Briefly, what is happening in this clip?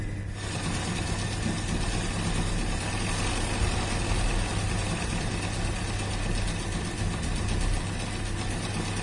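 Sewing machine running steadily at speed over a constant motor hum, its needle stitching a close zigzag (satin) fill on an embroidered flower.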